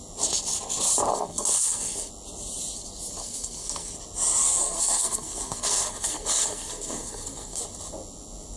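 A square sheet of 15 cm origami paper being folded in half by hand and pressed flat: irregular rustles and scrapes of the paper sliding on the tabletop and fingers smoothing along the crease, in a few short bursts.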